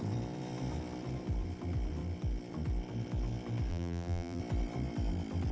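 Small two-stroke engine of a Norutan ride-on rice-paddy ditch cutter running steadily just after starting.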